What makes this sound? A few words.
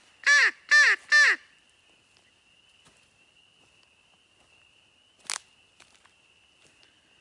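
crow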